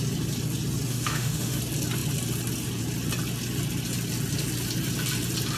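Lion's mane mushroom pieces and onion frying in butter in a pan: a steady sizzle with scattered small crackles as more mushroom chunks are dropped in, over a steady low hum.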